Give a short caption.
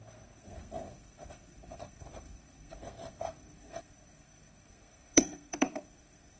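Bursts of quick taps, knocks and clicks of small objects being set down and moved on a tabletop, with softer stretches of a glass dip pen scratching on notebook paper. Short spells of dead silence break in abruptly between some bursts.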